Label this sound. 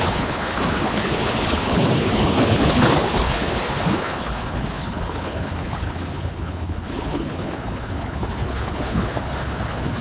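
noise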